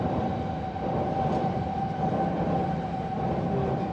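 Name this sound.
train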